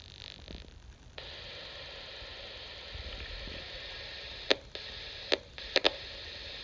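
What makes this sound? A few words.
radio scanner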